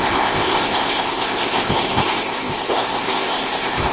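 KAMAZ 6x6 truck's diesel engine running under load as it hauls a loaded bulk-cement trailer through deep sandy mud: a steady, dense, noisy engine sound with no breaks.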